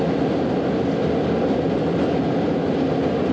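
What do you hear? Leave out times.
Steady cabin noise of an airliner in flight: engines and rushing airflow heard inside the cabin, a constant, unchanging roar.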